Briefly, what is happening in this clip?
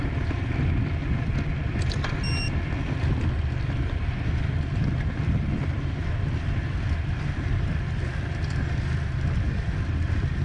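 Steady wind rush and low rumble on the microphone of a racing road cyclist moving at speed.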